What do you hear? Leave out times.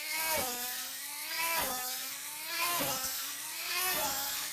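Tethered model race car's two-stroke glow engine running flat out around a circular track.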